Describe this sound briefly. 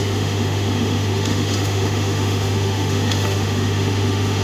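Steady low machine hum with a few faint light clicks and taps as thick beetroot cake batter is scraped off a utensil into a metal loaf tin.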